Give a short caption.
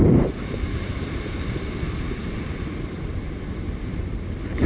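Wind buffeting the microphone of a camera on a flying paraglider.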